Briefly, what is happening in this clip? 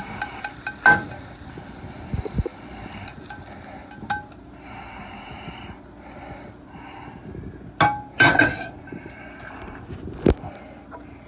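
Wooden spatula stirring and scraping diced food around a nonstick frying pan, with repeated knocks and clicks against the pan.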